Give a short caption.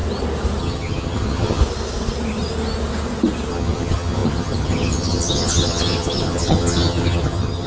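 Honeybees buzzing steadily around an open hive as bee-covered frames are set back into the box.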